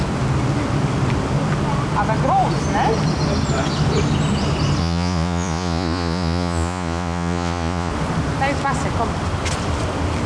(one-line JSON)
{"title": "solingen-müngsten: müngstener brückenweg - the city, the country & me: on the bank of the wupper", "date": "2011-06-18 17:31:00", "description": "strange situation: this place has really changed in recent years. what you see on the maps no longer exists. so it was difficult to find the correct position. sound of the wupper river and the nearby weir, tourists and a plane crossing the sky...\nthe city, the country & me: june 18, 2011", "latitude": "51.16", "longitude": "7.14", "altitude": "123", "timezone": "Europe/Berlin"}